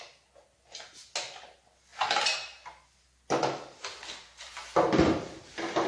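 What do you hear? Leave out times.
Hands handling chainsaw parts.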